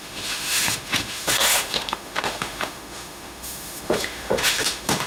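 Clear plastic stamp case and die packaging handled and set aside: a scatter of light plastic knocks and rustles, the sharpest about one and a half seconds in.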